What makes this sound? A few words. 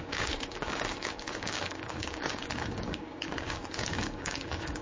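granola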